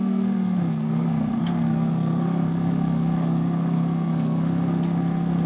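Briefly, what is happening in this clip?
Ferrari F430 Spider's V8 running at low speed.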